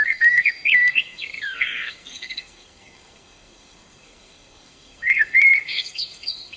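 Warbling white-eye singing in two bursts of rapid, jumbled twittering, each about two seconds long. The first comes just after the start and the second about five and a half seconds in.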